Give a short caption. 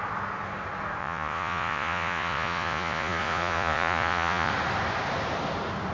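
A road vehicle passing.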